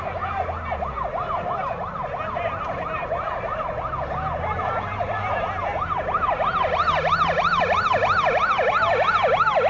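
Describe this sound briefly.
Ambulance siren sounding a fast up-and-down yelp, with a vehicle engine running underneath, its pitch rising and falling.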